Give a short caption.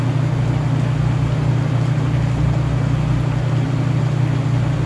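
Pot of water at a rolling boil with a piece of beef simmering in it, over a steady low hum.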